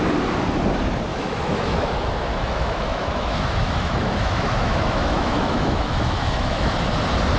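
Baltic Sea waves washing onto the beach, a steady rushing sound, with wind rumbling on the microphone.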